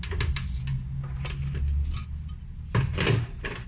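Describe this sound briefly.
Kitchen glassware and containers handled on a counter: a series of separate clinks and knocks.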